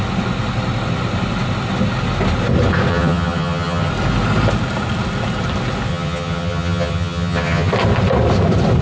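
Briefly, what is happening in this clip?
Work truck's engine running as it pulls away down the street.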